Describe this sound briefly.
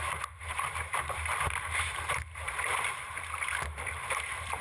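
Rushing hiss of water and spray streaming past the hull of an RS600 sailing dinghy sailing fast through choppy waves, with a steady low rumble of wind on the deck-mounted microphone and frequent sharp slaps of spray and chop against the hull.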